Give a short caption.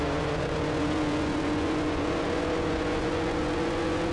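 Spec Racer Ford's 1.9-litre Ford four-cylinder engine at racing speed, heard from the open cockpit over a constant rush of noise.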